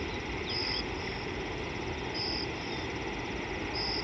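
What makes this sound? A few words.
insect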